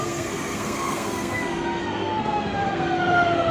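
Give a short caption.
Electric train arriving and slowing, its traction-motor whine falling steadily in pitch as it draws closer and louder, over a steady hum.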